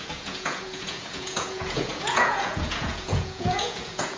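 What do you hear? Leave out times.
Small children's voices and squeals over scattered light clicks and clatter of plastic Lego parts and baby-food caps on a hardwood floor.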